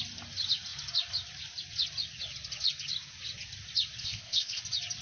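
Small birds chirping continuously: many short, high, falling chirps, several a second.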